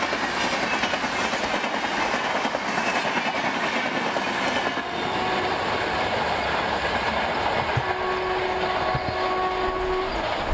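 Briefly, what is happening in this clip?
Indian Railways electric passenger trains passing at speed, wheels rumbling and clattering on the rails, with the locomotive horn sounding several times.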